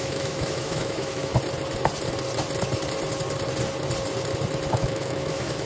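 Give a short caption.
Fried rice sizzling in a wok while a wooden spatula stirs and scrapes it, with a few sharp taps of the spatula against the pan. A steady hum runs underneath.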